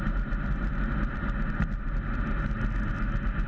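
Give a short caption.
Ford Mustang cruising at steady highway speed, heard from inside the cabin: a constant engine drone mixed with tyre and road noise.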